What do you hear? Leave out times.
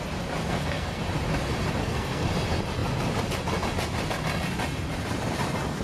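Empty coal hopper cars of a CSX train rolling past close by: steel wheels running over the rails with a steady rumble and a stream of clicks from the wheels passing over the rail joints.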